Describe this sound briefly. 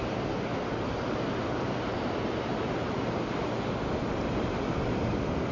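Ocean surf washing steadily up a sandy beach, swelling and easing slightly.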